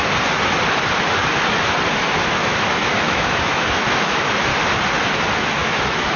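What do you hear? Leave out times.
A steady, even rushing noise with no distinct events or voices.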